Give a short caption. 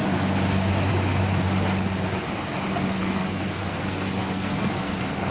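Corn harvester's engine running steadily, a low, even drone with the rushing noise of the working machine over it.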